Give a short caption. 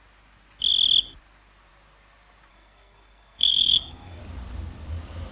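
A cricket chirping.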